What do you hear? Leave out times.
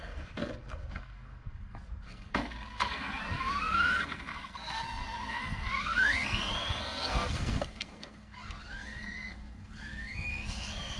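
Redcat Camo TT Pro RC trophy truck running on a dirt track: its brushless electric motor whines up in pitch with each burst of throttle, over tyre and dirt noise.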